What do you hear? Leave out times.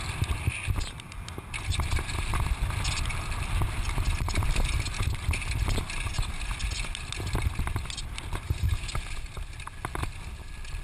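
Downhill mountain bike rattling and clattering over a rough gravel trail at speed, with a constant low rumble of wind buffeting the helmet camera's microphone.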